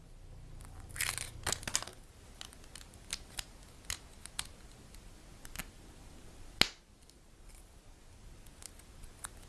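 Small plastic toy parts being handled and pressed together, with scattered clicks and taps and one sharp snap about six and a half seconds in. A short paper crinkle comes about one and a half seconds in.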